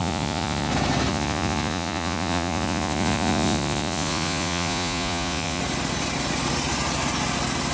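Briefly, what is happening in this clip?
Engine of a homemade bandsaw sawmill running steadily under the machine's mechanical noise.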